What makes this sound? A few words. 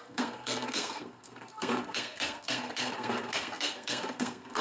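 ladle and pan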